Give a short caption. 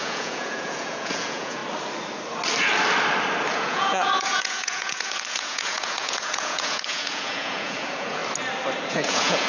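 Indistinct voices talking in a large, echoing gym, with the sharp hits of a badminton game.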